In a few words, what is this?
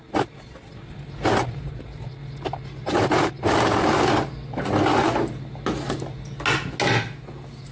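sewing machine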